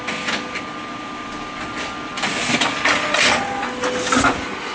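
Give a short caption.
Sharp MX-series copier with a booklet finisher, running with a steady hum while it makes A5 booklets.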